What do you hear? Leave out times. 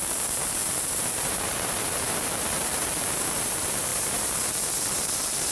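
Airbrush spraying paint onto t-shirt fabric: a steady hiss of air and paint.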